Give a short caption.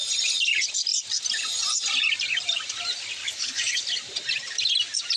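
A flock of budgerigars chirping and warbling together: a dense, unbroken chatter of overlapping high chirps.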